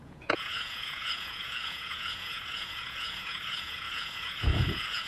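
Round sharpening puck rubbed on the steel bit of a hatchet: a steady, gritty scraping hiss with a few steady tones in it, starting suddenly about half a second in. A dull thump about four and a half seconds in.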